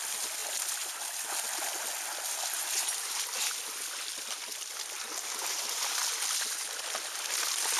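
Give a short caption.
Several dogs splashing through the shallow edge of a pond, over a steady rushing hiss.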